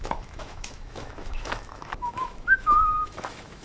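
A person whistling a short three-note phrase about two seconds in: a low note, a brief high note, then a held middle note. Faint rustling of plastic wrap as a wrapped steel wheel is handled.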